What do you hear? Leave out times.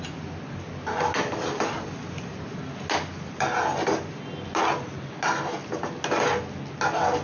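A spatula stirring chicken pieces in a kadhai, scraping against the pan.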